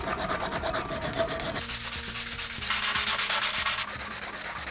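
Knife handle pieces being hand-sanded flat on a sheet of sandpaper: quick, even back-and-forth scratching strokes, several a second, turning brighter and hissier near the end.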